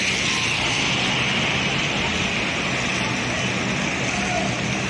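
A steady hiss of rain over the low, even hum of a coach's diesel engine running at idle.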